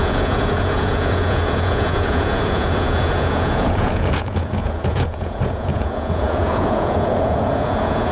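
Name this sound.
jet aircraft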